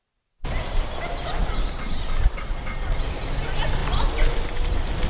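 About a second of dead silence, then steady outdoor background noise with a strong low rumble.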